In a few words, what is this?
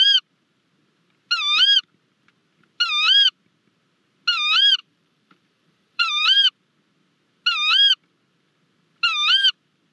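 owl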